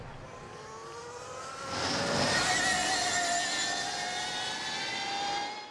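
Electric racing motorcycle's motor whine, several tones rising steadily in pitch as it accelerates. It grows louder with a rush of noise about one and a half seconds in as the bike passes, then fades out at the end.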